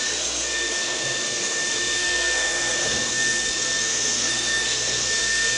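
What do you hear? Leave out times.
A small fan motor running with a steady whir and a constant high-pitched whine.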